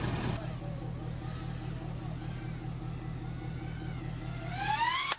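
FPV racing drone's motors whining, rising in pitch as it throttles in over the last two seconds, then a sharp crack and a second knock near the end, over a steady low engine hum.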